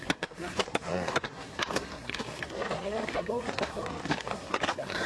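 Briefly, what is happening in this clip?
Young footballers' voices talking among themselves, mixed with many sharp, irregular clicks and slaps throughout.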